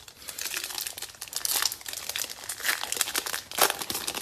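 Foil wrapper of a Donruss Optic football card pack being torn open and crinkled by hand, in irregular crackles.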